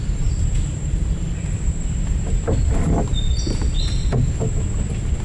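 Outdoor river-bank ambience: a steady low rumble with a constant thin high tone over it. Short chirping bird calls come about two-thirds of the way in, and a few soft knocks fall around the middle.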